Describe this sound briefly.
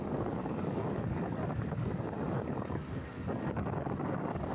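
Wind rushing and buffeting over the microphone of a moving motorcycle, mixed with the bike's running engine and road noise.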